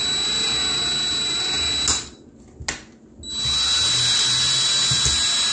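Power drill motor running steadily, driving a Helicoil thread-repair insert into an engine bolt hole. It stops with a click a little over one and a half seconds in, then runs again for the last three seconds, reversing the tool back out.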